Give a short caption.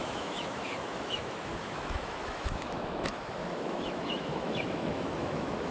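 Sea waves washing and surging, with wind buffeting the microphone.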